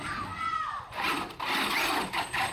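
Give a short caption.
Electric RC monster truck accelerating across plywood and driving up a wooden warped-wall ramp: motor whine and tyre noise on the wood.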